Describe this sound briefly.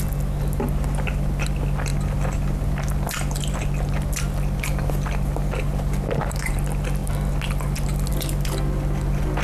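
Close-miked mouth sounds of a person chewing a soft, cheese-filled meatball (bakso with melted mozzarella): many small wet clicks of the chewing, with no talking.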